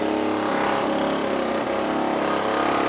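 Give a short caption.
Pneumatic air chisel hammering rapidly as it cuts through the sheet-metal rear quarter panel of a GMC Yukon. The chatter is steady.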